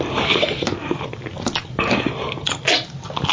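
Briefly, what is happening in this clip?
Close-up eating sounds from a meal of pizza and chicken wings: repeated biting and chewing, with many short, sharp crunchy clicks throughout.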